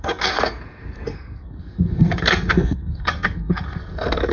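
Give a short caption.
Irregular clicks, knocks and scrapes from an industrial sewing machine head being handled and swung on its hinges between tilted-back and upright.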